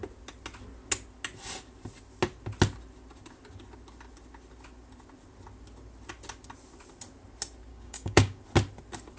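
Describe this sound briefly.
Scattered sharp clicks and taps of small metal screws and a screwdriver working on the plastic-and-metal housing of a Mercedes automatic gear selector lever unit as its last cover screw is backed out.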